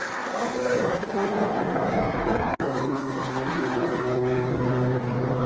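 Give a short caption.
Mercedes-Benz SLS AMG GT3's naturally aspirated 6.2-litre V8 racing engine at high revs on track.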